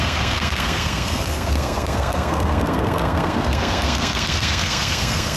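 Wind outdoors: a steady hiss that swells twice, with wind buffeting the microphone and scattered light ticks throughout.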